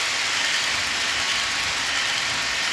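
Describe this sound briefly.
HO-scale model freight train running past.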